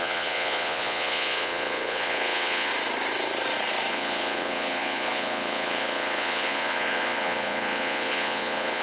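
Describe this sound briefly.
Airbus Helicopters EC135 twin-turbine helicopter with a Fenestron ducted tail rotor taking off: steady, loud turbine whine and rotor noise as it lifts off the field and climbs overhead.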